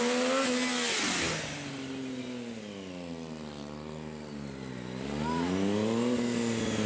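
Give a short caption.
Triumph stunt motorcycle's engine revved hard, its pitch sweeping up and down again and again as the rider works the throttle.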